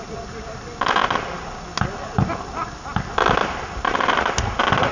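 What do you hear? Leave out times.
Fireworks going off, faint and distant.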